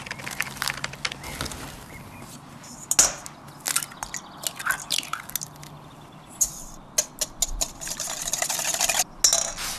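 Eggs tapped and cracked into a stainless steel mixing bowl: sharp taps and clinks on the metal, the loudest about three seconds in. Near the end comes a stretch of fast scraping as the eggs are beaten in the bowl.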